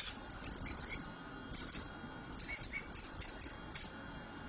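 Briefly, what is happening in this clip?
Caged cucak ijo (greater green leafbird) singing hard and nonstop, a varied stream of quick high whistled notes and trills.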